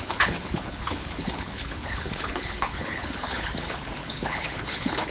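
Footsteps of several people walking on a hard floor: shoes click and tap irregularly, a few times a second.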